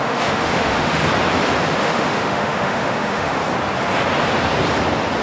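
Ocean surf washing onto a beach, a steady, continuous rush of waves.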